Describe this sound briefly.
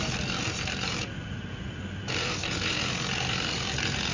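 A motorised coconut grater running steadily, with a loud rasping as coconut flesh is pressed against the spinning grater.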